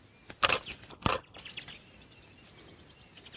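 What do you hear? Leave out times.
A hippo surfacing in the water.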